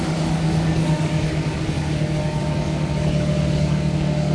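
Farm tractor's diesel engine running steadily with a low, even hum as it pulls a vine-root removal implement through the soil.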